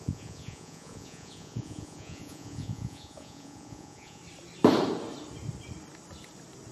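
Outdoor background of insects and birds, with a few soft knocks and one much louder thump about four and a half seconds in.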